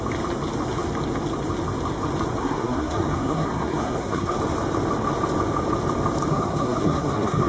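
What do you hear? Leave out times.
Motor vehicle engines running steadily, heard from inside a car.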